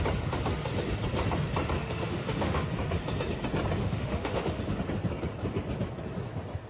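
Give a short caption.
Rapid Marine Liner electric multiple-unit train approaching and passing at speed, its wheels clattering rhythmically over rail joints.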